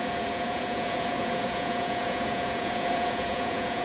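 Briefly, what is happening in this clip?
Steady hum with a faint held tone from a micro resistance spot-welding bench, broken by a few short sharp clicks.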